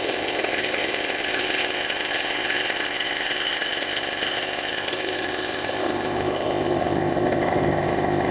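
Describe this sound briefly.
Small Stirling engine running steadily at speed on an oxyhydrogen (HHO) flame while it turns a tiny DC motor as a generator, with a continuous mechanical running sound and hiss.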